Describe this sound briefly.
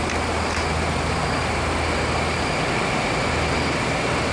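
Steady outdoor background hiss and low hum after a fountain firework has burned out.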